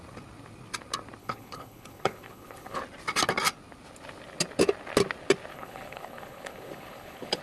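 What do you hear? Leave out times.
A metal spoon clinking and scraping against a stainless steel pot while stirring thick, bubbling mugwort jam.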